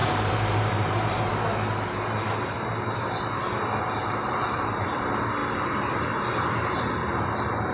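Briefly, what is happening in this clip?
Vertical turret milling machine running, its spindle motor humming steadily while a drill bit cuts into a metal plate.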